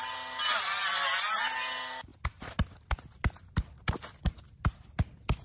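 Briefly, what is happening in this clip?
Milwaukee cordless circular saw cutting into a tree stump in five or six short runs with brief pauses between them, its motor pitch dipping and recovering as the blade bites into the wood.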